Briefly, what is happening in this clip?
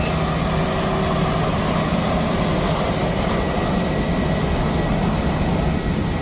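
Airbus A321 jet engines running at taxi power as the airliner rolls in to park: a steady low hum with a thin, constant high whine over it.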